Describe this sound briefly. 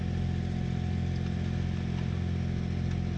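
Diesel engine of a concrete boom pump truck running steadily at constant speed while pumping.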